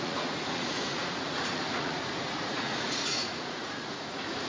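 Steady mechanical running of a poultry plant's overhead shackle conveyor line, with a few sharp metallic clinks of the steel shackles, the loudest about three seconds in.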